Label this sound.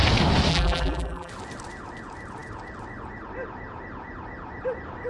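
car alarm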